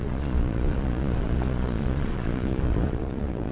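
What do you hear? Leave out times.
Steady low rumble of street noise and traffic while walking.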